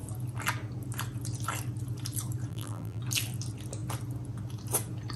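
Close-miked eating sounds of rice and curry eaten by hand: wet squishes as fingers mix and scoop the rice in gravy, and smacking and chewing as a handful goes into the mouth. The sounds come as irregular short, sharp smacks over a steady low hum.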